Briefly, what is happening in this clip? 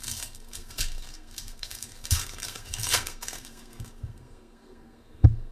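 Foil trading-card pack wrappers being torn open and crinkled by hand, in a run of irregular crackling rustles.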